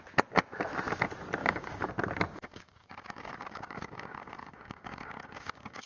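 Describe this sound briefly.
Clicks and scraping of a Torx T25 screwdriver backing out screws from a motorcycle's plastic front bodywork.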